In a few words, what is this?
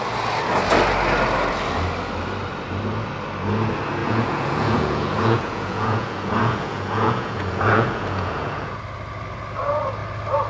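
truck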